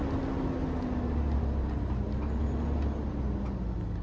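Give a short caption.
Cummins ISB 6.7 diesel engine of a 2019 IC CE bus running under way with a deep rumble and road noise, heard from the driver's seat.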